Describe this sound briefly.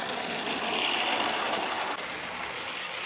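Toy steam locomotive and its cars running on the track, a steady mechanical rattle of motor and wheels.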